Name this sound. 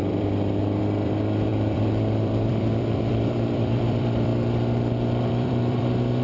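race car engine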